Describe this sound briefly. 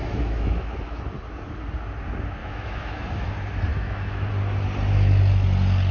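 Small diesel engine of a crawler mini excavator running and changing pitch under load as it works its hydraulics and moves.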